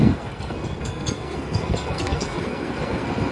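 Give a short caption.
Distant DART light rail train running on the tracks, heard as a steady rumble.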